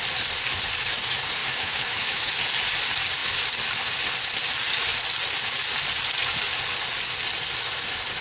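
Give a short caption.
Battered squirrel pieces frying in a skillet of hot grease, with a steady, even sizzle.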